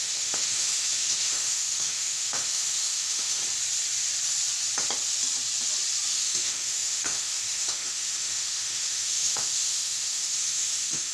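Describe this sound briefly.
Pork, onion and garlic sizzling in a metal wok while a metal spatula stirs them, clacking and scraping against the pan many times over a steady frying hiss.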